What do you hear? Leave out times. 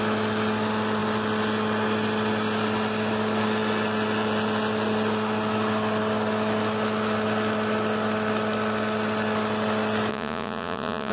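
U.S. Concepts arch moulder starting up.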